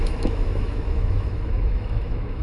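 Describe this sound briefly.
Steady low rumble of wind on an action camera's microphone and tyre noise from a gravel bike being ridden, with a few light clicks.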